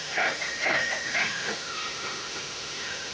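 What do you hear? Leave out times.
Large scissors cutting through cotton dhoti cloth.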